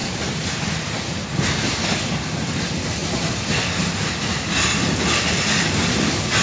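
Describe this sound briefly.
A 71-605A tram running along the line, heard from inside its passenger saloon: a steady low rumble of steel wheels on rail, with scattered clicks and knocks as the wheels pass over rail joints.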